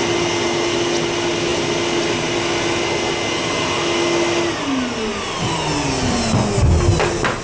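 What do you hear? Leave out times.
Vacuum cleaner sucking dust out of a laptop's cooling fan.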